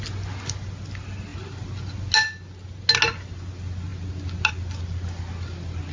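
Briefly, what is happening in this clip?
A metal utensil clinking and scraping against a glass baking dish while stirring a marinade, in irregular single clinks and short clusters, over a faint low hum.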